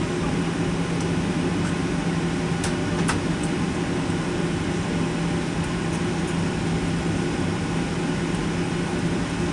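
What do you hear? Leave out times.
Steady hum inside the cabin of a Boeing 737-800 taxiing with its CFM56 engines at idle, a constant low drone over the hiss of the cabin air, with a few faint clicks.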